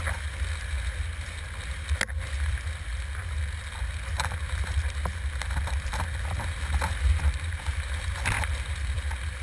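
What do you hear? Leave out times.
Wind buffeting the microphone in a steady low rumble while a windsurf board planes over choppy sea, with water rushing past and frequent sharp knocks as the board hits the chop.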